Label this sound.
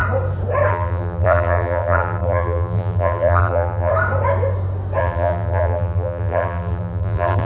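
dog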